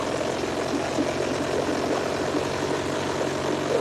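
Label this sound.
lawn tractor engine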